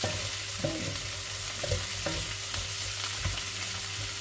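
Pork and vegetables sizzling in a hot frying pan while being stir-fried, with a wooden spatula scraping and knocking against the pan several times.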